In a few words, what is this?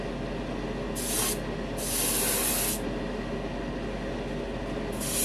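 airbrush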